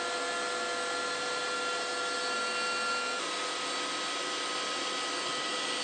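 CNC router spindle running steadily with its dust extraction while a 1/8-inch ball-nose conical bit carves a wooden nameplate: a constant whine of several tones over a hiss. The tone changes slightly about halfway through.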